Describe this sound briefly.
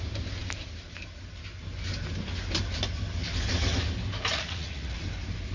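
1972 Chevy C10's original 402 big-block V8, long dormant, running as the truck is driven slowly, heard from inside the cab as a steady low pulsing exhaust note.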